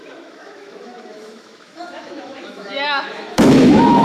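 Liquid nitrogen bottle bomb bursting inside a barrel of ping-pong balls: one sudden, very loud bang about three and a half seconds in, after low crowd chatter. Boiling nitrogen builds pressure in the sealed bottle until it bursts.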